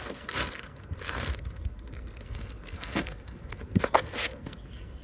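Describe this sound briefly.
Unpacking handling noise: a cardboard box, foam packing insert and plastic-bagged parts scraped, rustled and knocked in irregular bursts, with scattered clicks.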